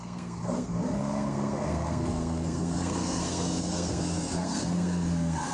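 Scania semi-truck's diesel engine with straight-pipe exhaust, pulling hard as it drives up and past: a deep, loud engine note that swells about half a second in, holds steady, and changes pitch near the end.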